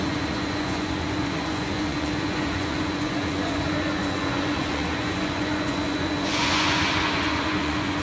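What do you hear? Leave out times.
Steady machine drone of a running twin-screw PET sheet extrusion line, with a constant low hum and a faint high whine.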